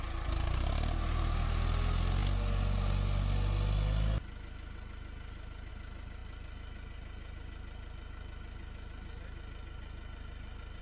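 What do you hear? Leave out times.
Mahindra Arjun 555 DI tractor's four-cylinder diesel engine revving under load in mud.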